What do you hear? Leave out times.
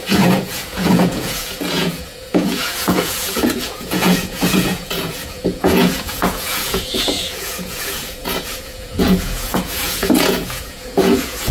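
Long thin wooden rolling pin rolling flatbread dough on a round wooden board.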